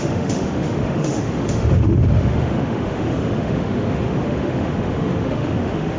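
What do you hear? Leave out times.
Steady hiss of room noise.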